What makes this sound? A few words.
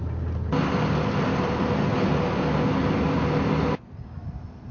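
gunfire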